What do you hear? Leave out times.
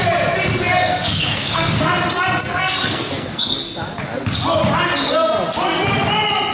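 A basketball being dribbled on a hardwood gym floor while players and spectators talk and call out, all echoing in a large gymnasium.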